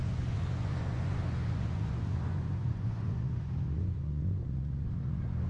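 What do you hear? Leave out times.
Sea surf breaking and washing up a sandy beach in a steady rush, under a heavy low rumble.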